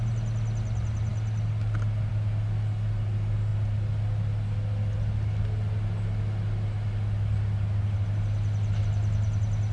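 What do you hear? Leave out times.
Caterpillar 573C feller buncher's diesel engine running steadily as a low hum.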